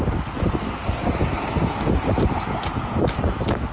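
Wind buffeting the microphone in uneven gusts, a heavy low rumble.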